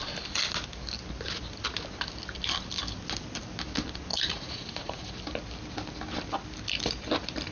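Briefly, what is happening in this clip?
Close-miked mouth sounds of eating cooked artichoke leaves: teeth scraping the soft flesh off the leaves and chewing, with many small wet clicks and crunchy crackles coming in irregular clusters.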